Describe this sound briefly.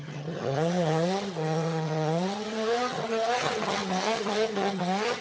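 Nissan SR20 turbocharged four-cylinder in a Mazda RX-7 FD3S drift car, fitted with an external wastegate screamer pipe, revving hard.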